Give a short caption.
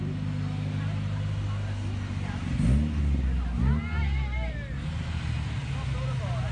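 Ford RS Cosworth cars with turbocharged four-cylinder engines running at low speed as they file past one after another.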